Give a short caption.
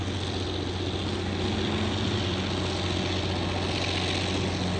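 Freight train rolling past close by.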